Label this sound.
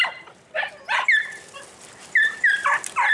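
dog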